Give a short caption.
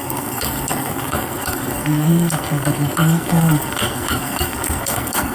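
Sliced pork and onion sizzling as it is stir-fried in a stone-coated pot.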